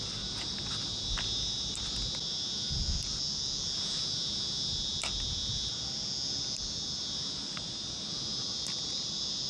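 Steady high-pitched insect chorus, a shrill buzzing in two close bands that holds without a break, with a few sharp clicks over it.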